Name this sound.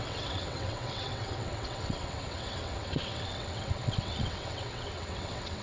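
chirping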